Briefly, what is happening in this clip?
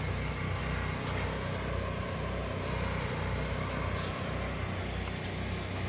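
Small engine of a concrete mixer running at a steady speed, with a few short sharp knocks from the bucket and wet concrete.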